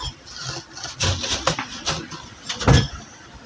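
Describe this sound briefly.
Scattered rustling in wood shavings and hay as a mini lop rabbit moves about its bedding.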